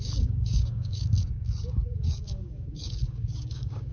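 Straight razor scraping stubble off the jaw and neck in short, quick strokes, about two or three a second.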